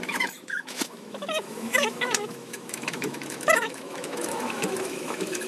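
Hand socket ratchet wrench clicking in quick runs as bolts at a scooter's rear wheel and exhaust are turned, with squeaks of metal on metal.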